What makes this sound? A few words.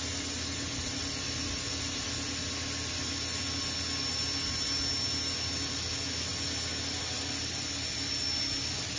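milling machine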